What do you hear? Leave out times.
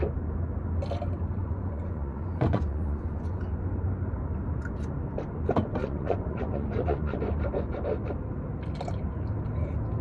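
A toothbrush scrubbing teeth with a gritty tooth powder, with scattered sharp clicks and knocks.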